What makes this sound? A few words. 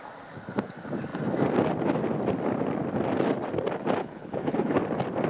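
horse hooves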